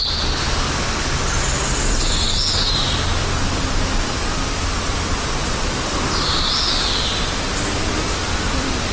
quarry, Marušići, Croatia - void voices - stony chambers of exploitation - poems